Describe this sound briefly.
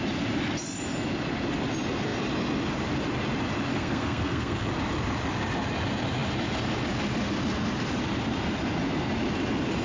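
Double-stack intermodal freight train rolling past steadily, its wheels clattering over the rail joints, with thin squeals from the wheels.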